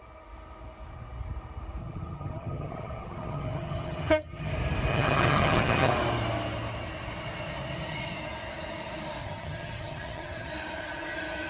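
Class 66 diesel locomotive passing at speed, its engine and wheels loudest about five and a half seconds in, followed by the steady rumble and clatter of container wagons running by. A sharp click about four seconds in.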